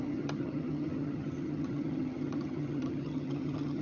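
Steady cabin noise of a Boeing 737-800 in flight: the CFM56 engines and the airflow over the fuselage make an even, loud drone.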